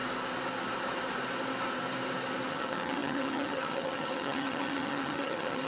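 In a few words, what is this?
blender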